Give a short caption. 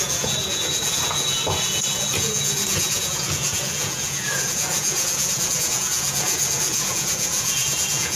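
Hands kneading stiff wheat-flour dough in a steel plate: a rubbing, pressing sound with a few sharp knocks against the metal, over a steady high hiss.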